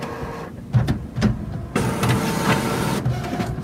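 Sublimation printer starting a print job: a few clicks and knocks as the sheet feeds, then a steady whir of the print mechanism for about a second before it quietens.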